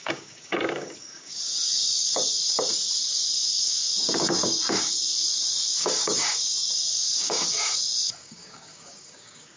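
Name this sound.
cicada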